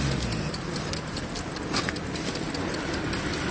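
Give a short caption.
Continuous light rattling and clicking from a bicycle being ridden.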